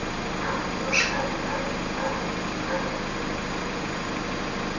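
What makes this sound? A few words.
ambience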